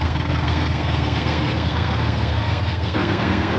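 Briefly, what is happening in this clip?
Drag-racing cars' engines running hard at the starting line.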